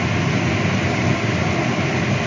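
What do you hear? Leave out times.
Wok of chicken wings in thick sauce boiling hard on a stove: a steady rumbling, bubbling noise.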